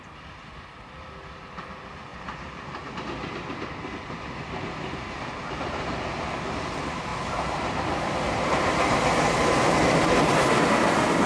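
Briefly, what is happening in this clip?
EF210 electric locomotive and its freight train passing through a station, wheels clattering over the rail joints.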